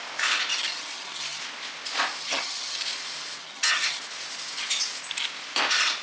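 Steel ring gear bolts clinking and rattling against a Dana 30 differential carrier and ring gear as they are set in and threaded by hand, in a handful of short, irregular bursts.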